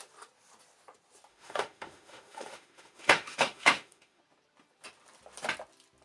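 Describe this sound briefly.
Cardboard Mega Bloks box being handled and tipped, with bagged plastic building pieces rattling and clattering inside and the plastic bag crinkling.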